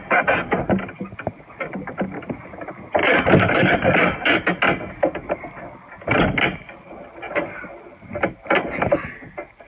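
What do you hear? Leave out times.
Trampoline mat and springs thudding and creaking in irregular bursts as someone bounces on it.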